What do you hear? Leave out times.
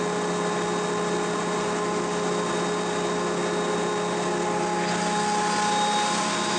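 Oil-flooded rotary screw air compressor running.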